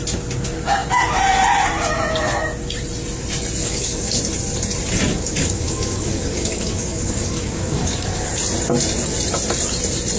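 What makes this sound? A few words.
rooster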